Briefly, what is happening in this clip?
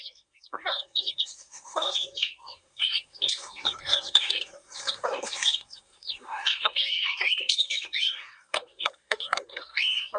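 A flock of backyard chickens clucking, with high chirps mixed in; the calls overlap irregularly and never let up.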